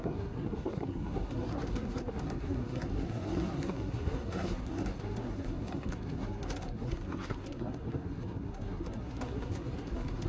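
Car engine revving high in first gear while the car drives at speed, heard from inside the cabin as a steady, loud engine noise. This is the engine over-revving in too low a gear, which the driver says means high RPM and calls for a shift to second.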